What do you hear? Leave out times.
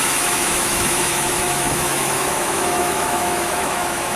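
Steady machinery and ventilation hum in a ship's engine room.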